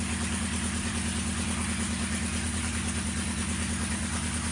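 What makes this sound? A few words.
car engine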